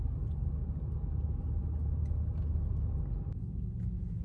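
Steady low rumble of a Honda's engine and road noise, heard from inside the cabin while driving.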